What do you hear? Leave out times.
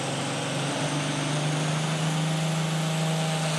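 John Deere pulling tractor's engine running at full power under load as it drags the weight-transfer sled.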